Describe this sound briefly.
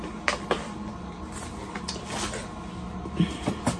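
Scattered soft rustles and small clicks of things being handled, over a faint steady hum.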